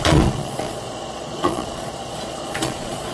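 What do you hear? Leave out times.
A few sharp knocks and clunks.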